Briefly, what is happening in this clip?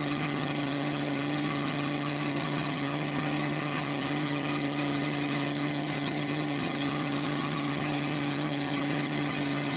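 Pressure washer running steadily with a whining tone.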